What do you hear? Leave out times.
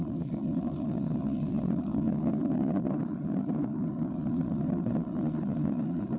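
Steady low rumble of ships' engines as a container ship and a tug pass.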